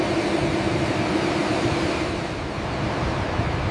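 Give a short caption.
Twin jet engines of an airliner running steadily as it taxis.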